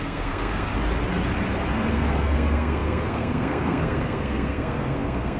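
Motor traffic: a road vehicle's engine running with tyre and road noise, a steady low rumble.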